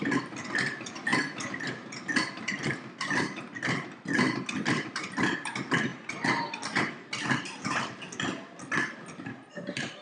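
Table tennis rally: the ball clicking back and forth off the table and wooden paddles, about three hits a second, fading near the end.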